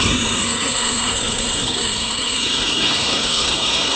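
Ryobi ONE+ 18-volt cordless drill running steadily at full speed, drilling into a stripped Phillips-head wood screw to get it out. It starts a moment in, with a steady high whine over the noise of the bit cutting.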